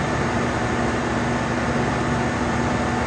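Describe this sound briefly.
Several electric fans running on an inverter's output, a steady rush of air with a faint hum.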